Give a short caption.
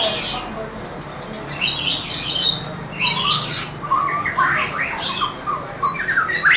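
Caged oriental magpie-robin singing a varied run of short sharp whistles and harsh squawky notes.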